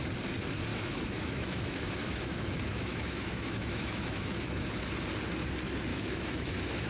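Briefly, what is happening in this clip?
Heavy rain falling on a car, heard from inside the cabin as a steady, loud rush mixed with the vehicle's road noise.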